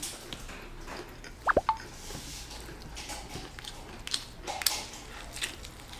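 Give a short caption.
Close-up eating sounds: bites into a crispy fried chicken cutlet, with wet chewing and lip smacks.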